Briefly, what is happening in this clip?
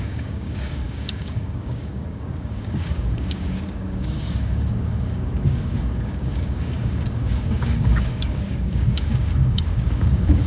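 A car being driven.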